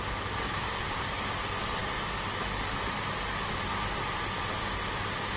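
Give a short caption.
Steady background hiss with a low hum underneath, unchanging throughout: the noise floor of a voice-over recording setup between spoken sentences.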